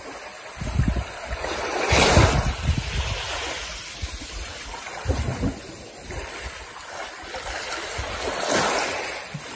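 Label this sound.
waves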